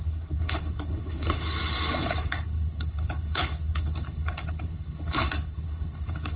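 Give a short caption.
A metal pick and small hand tools working at a stuck part on an RC truck: scattered sharp clicks and taps with a few short scraping passages.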